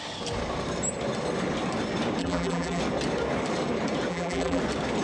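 Antique wooden seed selector (seed-cleaning machine) made by Hofherr-Schrantz-Clayton-Shuttleworth, set running: it starts at once with a dense, steady rattle and clatter of its wooden and metal workings.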